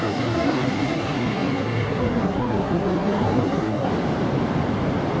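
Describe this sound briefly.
Steady outdoor background noise, a continuous rumble and hiss.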